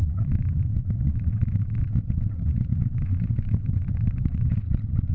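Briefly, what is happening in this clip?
Steady low rumble of wind buffeting a moving camera's microphone, mixed with tyre noise from riding over a gravel track.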